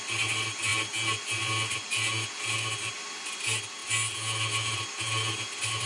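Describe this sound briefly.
Abrasive cut-off wheel on a power tool grinding through high-carbon steel plate to cut out a knife blade blank: a harsh grinding noise over the tool's motor hum, cutting in and out many times in short passes.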